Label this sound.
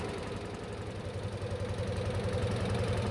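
tractor engine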